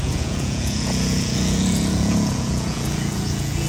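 A motorcycle engine running as it passes by on the street, a steady low hum.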